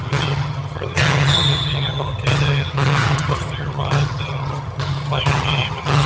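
Basketballs bouncing on a gym floor: irregular dull thuds, roughly one a second, over indistinct background voices.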